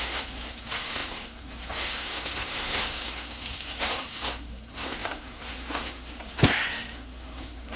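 Black plastic trash bag crinkling and rustling as it is gathered, tied off at the top and hoisted up, with one dull thump about two-thirds of the way through.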